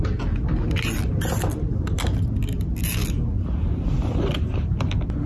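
Cheap sunglasses being handled, their plastic frame giving a handful of short scraping clicks.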